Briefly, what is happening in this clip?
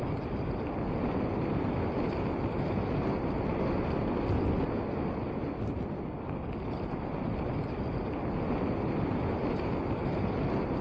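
Wind buffeting the microphone of a camera riding along on a mountain bike: a steady, heavy rushing noise, strongest in the low end, that swells and dips a little as the rider moves.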